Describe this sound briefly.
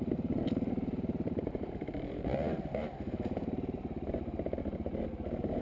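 Trials motorcycle engine revving up and down in short bursts as the bike picks its way over a rocky trail, with a few sharp knocks along the way.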